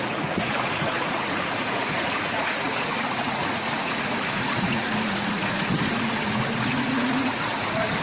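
Fountain water running steadily down and into a stone basin, a continuous even wash of flowing water.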